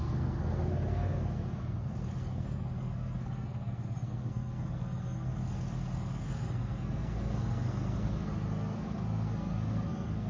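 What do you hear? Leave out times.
Semi truck's diesel engine running as the tractor drives along, heard from inside the cab as a steady low rumble.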